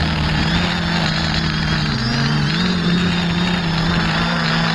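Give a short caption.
X550AIOP quadcopter's electric motors and propellers buzzing in flight, heard from the keychain camera on board.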